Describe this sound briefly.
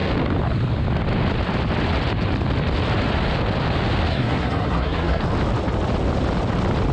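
Steady, loud wind rush and low rumble on the microphone of a camera mounted on a motorcycle riding at road speed.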